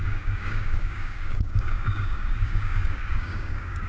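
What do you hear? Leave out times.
Wind buffeting a head-mounted action camera's microphone in a steady rumble, over the hiss and scrape of edges sliding on packed snow that swells and fades through the turns, with occasional small clicks.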